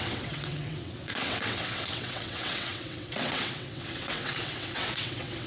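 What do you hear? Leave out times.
Plastic packaging and bubble wrap being torn open and crumpled by hand, with irregular crackling and rustling.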